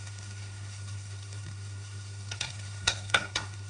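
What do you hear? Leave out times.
An omelette sizzling quietly in a frying pan over a steady low hum.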